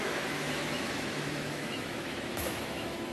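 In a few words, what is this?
ocean surf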